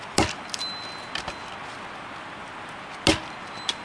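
Knife chopping on a wooden cutting board: two sharp strikes about three seconds apart, with a few lighter taps between.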